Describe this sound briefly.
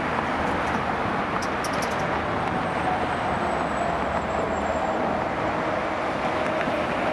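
Airbus A320neo jet engines running steadily as the airliner taxis and rolls along the runway, with a faint whine that slides slowly down in pitch as it passes.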